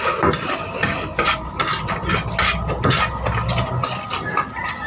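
Eating at the table: a fork clicking against plates and plastic bowls in scattered sharp clicks, with chewing of boiled sweet potato tops.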